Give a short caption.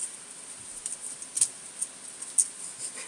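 Sheltie puppies about five weeks old scuffling and wrestling on a towel over a tile floor.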